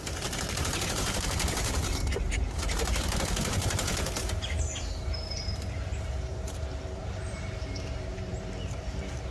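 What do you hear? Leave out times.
Blue fawn call duck shaking its body and flapping its wings.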